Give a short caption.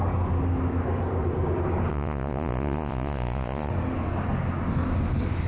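Continuous road traffic noise from a multi-lane highway: a steady low rumble of passing cars and trucks that swells and eases slightly.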